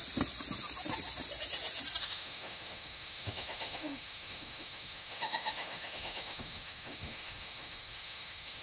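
Steady high-pitched chorus of night insects, with a goat bleating briefly a few times, loudest about five seconds in.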